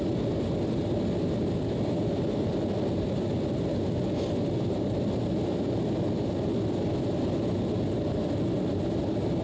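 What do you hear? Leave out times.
Steady cabin noise of an Embraer 190 airliner in flight, a low even rush of its two CF34 turbofans and the airflow heard from a seat over the wing. A few faint ticks come through, mostly in the later part.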